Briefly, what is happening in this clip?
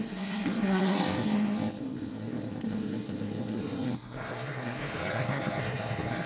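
A speeding car's engine running hard with a train's rumble.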